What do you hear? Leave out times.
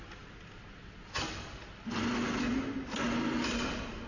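Keestar 1510-L14 heavy-duty FIBC big bag sewing machine (belt-driven, not direct-drive) stitching at speed in several runs.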